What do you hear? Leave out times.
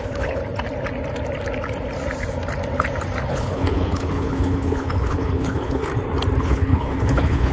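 Dogs eating soaked kibble from bowls: wet slurping and lapping with many small clicks of teeth and kibble against the bowls, over a steady low hum.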